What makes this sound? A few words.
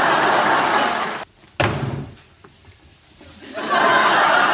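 audience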